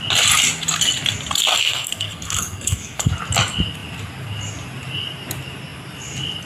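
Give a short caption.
Loose plastic LEGO bricks and plates clicking and clattering against each other and a ceramic tile floor as hands sift through a pile.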